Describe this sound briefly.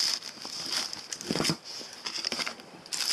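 Crinkling and rustling of the camera's paper and plastic packaging wrap as it is handled and pulled open.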